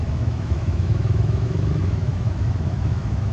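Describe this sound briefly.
Steady low rumble of background motor traffic, swelling a little now and then as vehicles pass.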